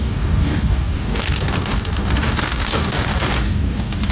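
Plastic bags rustling and crinkling in short spells, about a second in, again around two and a half seconds in, and once near the end, over a steady low background hum.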